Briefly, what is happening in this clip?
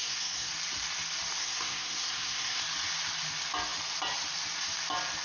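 Beef, cauliflower and carrot sizzling in hot oil in a metal wok as a slotted metal spatula stirs and scrapes them, with a steady frying hiss and occasional sharp clicks of the spatula against the wok.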